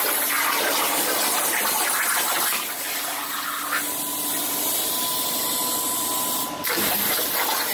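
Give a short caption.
Thermal Dynamics A60i air plasma cutter on a CNC table cutting steel sheet: a loud, steady hiss of the arc and air. It breaks off and starts again sharply several times, with a faint steady high whine under it.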